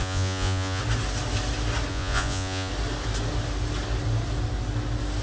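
Steady low rumble of a fishing boat's engine, with crushed ice hissing and rattling as it is poured over sardines in the fish hold. Two sharp knocks come about two and three seconds in.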